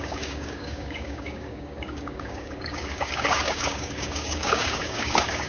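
Water trickling and dripping from a mesh keep net being raised out of a pond. From about two and a half seconds in, carp and crucian carp thrash in the net and splash at the surface.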